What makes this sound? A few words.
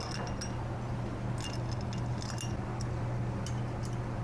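metal parts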